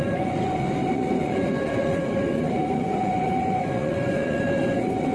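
Passenger train carriages rolling past at very close range, a loud steady rumble of wheels on rails. Over it a level crossing warning alarm sounds two alternating tones, switching about once a second.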